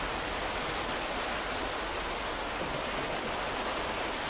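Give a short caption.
Ocean surf washing onto a sandy beach.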